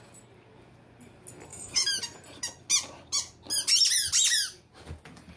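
Squeaker in a plush Tigger dog toy squeaking as a small dog bites and shakes it: a few quick high squeaks about two seconds in, then a faster run of them a couple of seconds later.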